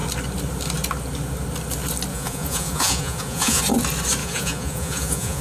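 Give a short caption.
Close-up eating sounds: chewing.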